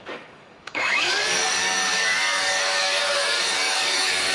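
DeWalt FlexVolt 7-1/4-inch cordless circular saw with a Diablo demo blade starting about a second in, spinning up fast and then running at a steady high whine as it bevel-rips a spruce-pine-fir 2x12. The pitch holds without bogging down: the saw has plenty of power for this cut.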